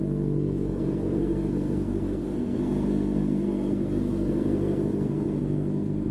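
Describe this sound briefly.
Suzuki RF600R motorcycle's 600 cc inline-four engine idling steadily, heard close to its exhaust silencer.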